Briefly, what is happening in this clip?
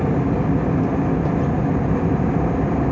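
Steady cabin noise inside an Airbus A320 airliner at altitude: the drone of the jet engines and the rush of air past the fuselage, with a low steady hum.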